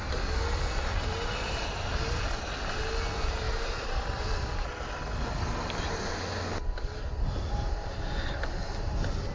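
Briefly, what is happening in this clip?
Wind rumble on the microphone and traffic noise while riding through city streets, steady throughout.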